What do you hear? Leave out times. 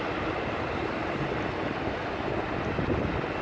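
Steady mechanical drone with a faint low hum, like machinery running.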